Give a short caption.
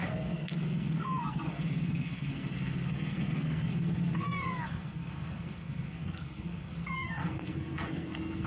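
Kitten mewing.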